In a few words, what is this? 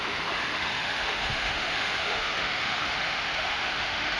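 stream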